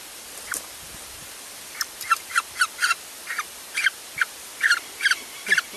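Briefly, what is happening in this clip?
Peregrine falcon calling.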